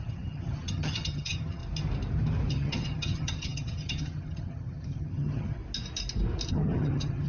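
Small metal screws and fittings clicking and clinking in the hands while gold-plated iron tube sections of an arch frame are fitted together, with a few dull knocks of the tubes against the carpeted floor. The loudest knock comes near the end.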